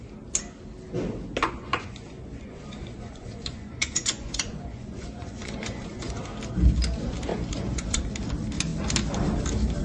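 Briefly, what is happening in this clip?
Scattered light metal clicks and clinks of hand tools and fittings as a compression gauge's hose adapter is unscrewed and fitted to the next cylinder of a diesel engine.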